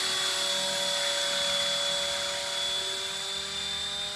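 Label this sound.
RC helicopter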